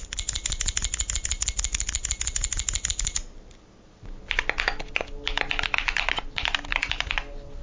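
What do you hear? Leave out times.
Typing on an Epomaker GK68XS 65% mechanical keyboard with Akko CS Blue tactile switches and Akko ASA keycaps.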